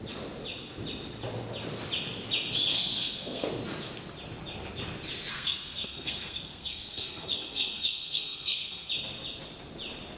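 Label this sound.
pencil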